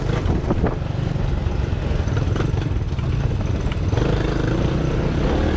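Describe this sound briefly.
Small off-road vehicle engine running steadily, with a few short knocks and clatter over it.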